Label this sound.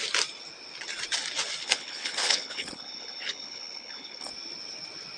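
footsteps in leaves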